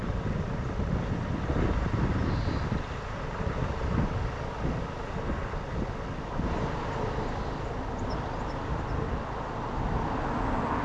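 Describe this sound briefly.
Road vehicle driving along a road: a steady engine and road-noise rumble.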